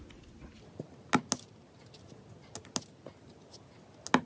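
Light clicks of square diamond-painting drills being set and pushed into place with tweezers: scattered single clicks and quick pairs, with the loudest little cluster near the end.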